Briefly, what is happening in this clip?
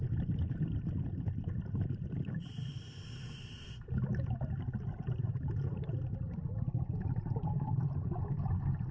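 Underwater sound of a scuba diver breathing through a regulator.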